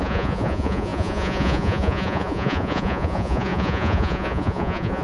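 Strong wind buffeting the microphone held out of a moving passenger train, over the steady running rumble of the coach on the track.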